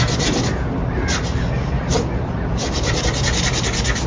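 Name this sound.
marker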